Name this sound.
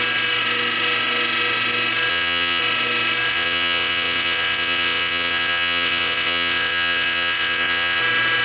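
lathe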